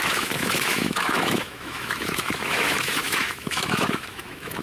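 Shovel scooping slush and broken ice out of a freshly chopped hole in river ice, scraping and sloshing in several strokes about a second apart.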